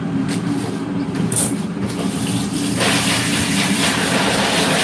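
Kitchen faucet turned on about two and a half seconds in, water running steadily into the sink as something is washed under it, after a few light knocks at the counter.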